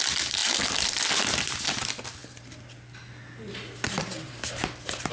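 A foil trading-card pack wrapper being torn open and crinkled, loud and crackly for about two seconds. After a short quiet spell come a few light clicks and snaps as the stack of cards is handled.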